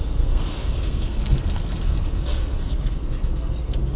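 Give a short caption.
Road noise inside a moving car picked up by a dashcam: a loud, steady low rumble.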